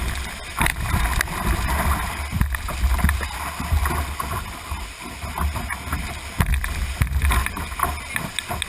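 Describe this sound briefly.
Whitewater rapid rushing past and splashing against a canoe's hull, heard from a camera on its deck. Through it come irregular sharp knocks and splashes, over a low rumbling buffet on the microphone.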